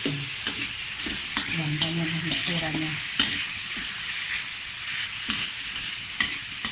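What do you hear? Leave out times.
Sliced vegetables stir-frying in a hot wok: a steady sizzle, with the metal spatula scraping and clicking against the pan many times as it stirs.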